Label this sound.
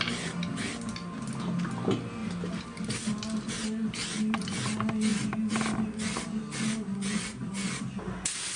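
paint sprayer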